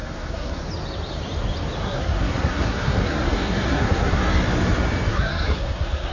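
Park ambience fading in: a steady low background rumble with birds chirping here and there, growing gradually louder.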